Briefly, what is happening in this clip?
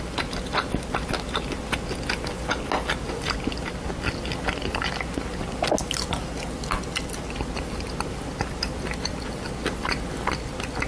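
Close-miked chewing of spicy pork cartilage and chicken feet: a continuous, irregular run of small sharp crunches and clicks as the cartilage is bitten through.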